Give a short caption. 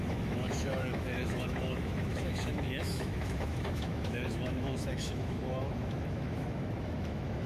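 Long metro escalator running with a steady low rumble from its machinery, heard from the moving steps.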